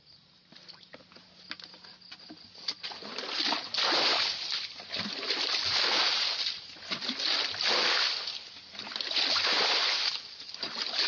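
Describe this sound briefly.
Shallow muddy water sloshing and splashing as a round hand scoop net is swept through a puddle to scoop up stranded fish.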